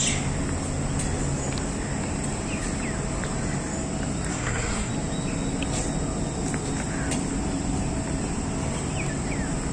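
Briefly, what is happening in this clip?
Outdoor evening ambience: a steady high insect drone.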